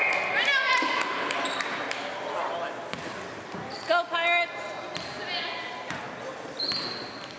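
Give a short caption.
A basketball bouncing on a hardwood gym floor during play, with players and spectators shouting and calling out, all echoing in a large gymnasium.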